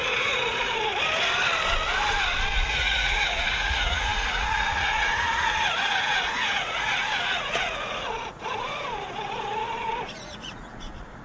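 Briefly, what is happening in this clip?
Electric drive of a Redcat Gen9 1/10-scale RC trail truck whining as it crawls, its pitch wavering up and down with the throttle.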